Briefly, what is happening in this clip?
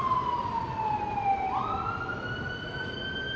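Emergency vehicle siren sounding.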